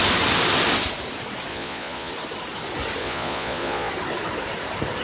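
Steady rain falling, a continuous hiss that drops off somewhat about four seconds in.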